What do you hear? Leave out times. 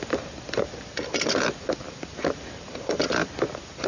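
Multi-grips gripping and turning the plastic nut of a Philmac EasyLOK compression fitting to loosen it: irregular clicks, creaks and scrapes of the plier jaws on the plastic, in several short bursts.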